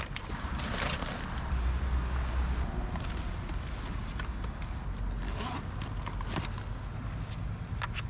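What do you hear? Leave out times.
Bags and luggage being rummaged through in a car boot: plastic rustling and scattered small clicks and knocks as items are pulled out.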